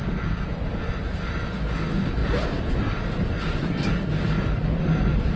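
Steady low rumble and hum inside a moving aerial gondola (cable car) cabin as it travels along its cable.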